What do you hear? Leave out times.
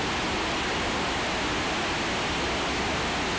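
Tortum Waterfall's water falling into its pool: a loud, steady rush of noise.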